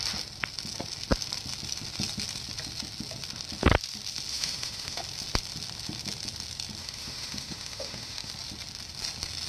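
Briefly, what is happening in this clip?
Aloo tikkis shallow-frying on an oiled nonstick tawa with a steady sizzle, while a slotted spatula turns them and clicks against the pan a few times.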